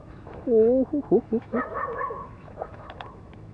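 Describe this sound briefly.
A man's excited wordless cries and grunts while he fights a hooked fish on a baitcasting rod and reel.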